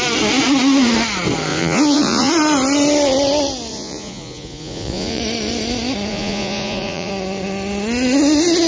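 Nitro glow engine of a Kyosho Mad Force RC monster truck running as it drives, its pitch rising and falling with the throttle, then settling lower and quieter for a second or so before climbing again near the end. The owner says it isn't running right: it idles fine but sputters a bit on throttle, running on fuel with extra oil in it.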